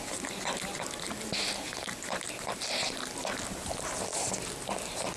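Yorkshire Terrier mother licking and mouthing her newborn puppy up close: irregular wet smacking and clicking, several times a second.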